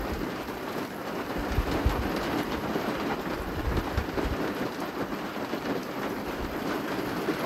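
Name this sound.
wind noise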